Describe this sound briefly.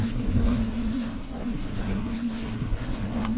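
Wind buffeting the microphone and water rushing along the hull of a Flying Dutchman sailing dinghy under way, with a steady low hum throughout.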